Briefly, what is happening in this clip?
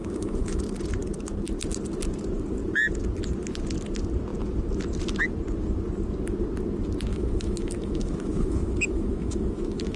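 Eurasian bullfinches pecking and husking sunflower seeds on snow: many small clicks and crunches.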